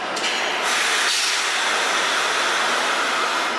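Loud compressed-air hiss from a standing vintage R1–R9 'Arnine' subway train's air system, starting abruptly about half a second in, growing stronger after about a second and cutting off near the end.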